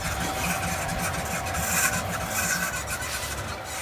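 Modified Anet A8 Plus 3D printer running mid-print: stepper motors whirring in shifting tones over a steady hum.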